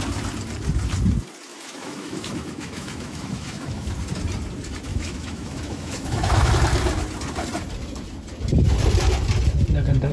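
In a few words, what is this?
pigeon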